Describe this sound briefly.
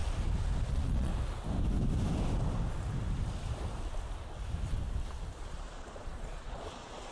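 Wind buffeting the microphone, with small waves washing onto the beach.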